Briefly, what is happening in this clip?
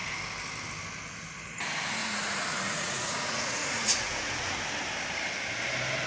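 Buses, a car and a truck driving past close by on a winding road, with engine and tyre noise.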